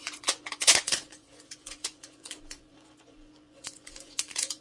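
Photo cards and a clear plastic holder handled and set down on a table: a few sharp clicks and rustles, the loudest about a second in, over a faint steady hum.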